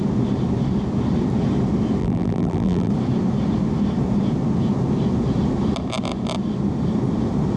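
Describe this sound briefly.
Steady cabin noise inside a TAROM Airbus A310-325 airliner in flight: an even low rumble of engines and rushing air, heard from a window seat over the wing.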